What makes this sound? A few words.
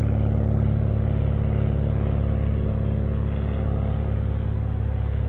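gyroplane engine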